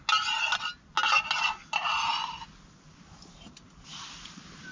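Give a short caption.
Metal spoon scraping and clinking in a small metal camping pot.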